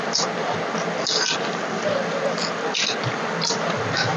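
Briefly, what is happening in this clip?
Close-miked mouth sounds of eating rice and curry by hand.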